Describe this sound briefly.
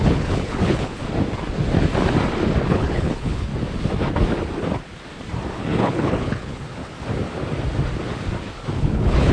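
Snowboard edge scraping and hissing over firm, frozen spring snow that has not softened after freeze-thaw, swelling and fading with each turn, with wind on the microphone.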